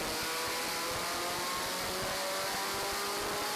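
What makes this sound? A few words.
car engine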